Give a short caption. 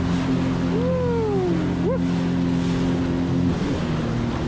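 Jet ski engine running steadily at speed, its pitch dipping and rising slightly a few times, over the rush of water spray off the hull and wind on the microphone.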